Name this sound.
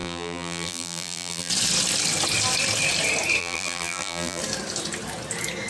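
water pouring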